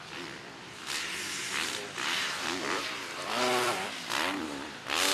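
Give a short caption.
Motocross dirt bike engines revving up and falling off again and again, the pitch rising and dropping as the bikes go round the track.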